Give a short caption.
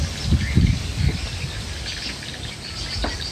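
Birds chirping and trilling in fast repeated phrases, with a few low rumbles underneath.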